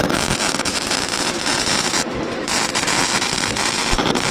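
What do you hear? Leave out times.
Electric arc welding on a rusty steel tractor fuel tank.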